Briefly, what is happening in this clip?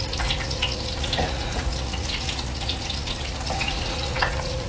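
Breaded brook trout frying in oil, with a dense scatter of small crackles and pops over a steady hum.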